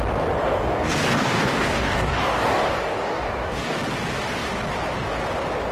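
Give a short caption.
Battle sound on an old film soundtrack.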